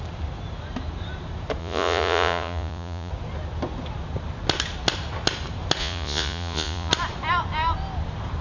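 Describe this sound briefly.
Machine Vapor paintball gun fired shot by shot through a chronograph to read its velocity.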